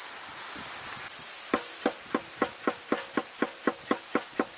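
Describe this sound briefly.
A steady, high-pitched insect drone runs underneath throughout.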